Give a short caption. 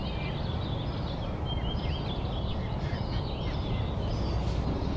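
Birds chirping in the background over steady room noise.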